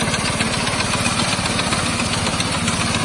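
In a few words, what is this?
rice reaper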